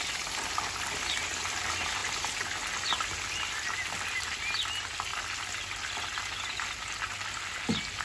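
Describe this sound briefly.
Whole sea bream shallow-frying in hot oil in a frying pan.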